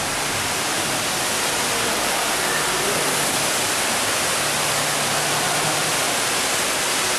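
Steady, even rush of falling water from the Cloud Forest conservatory's large indoor waterfall.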